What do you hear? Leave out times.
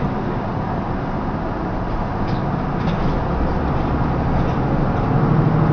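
Isuzu Erga Mio (PKG-LR234N2) city bus's diesel engine under way.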